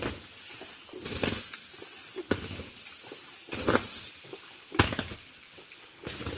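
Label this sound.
water on coals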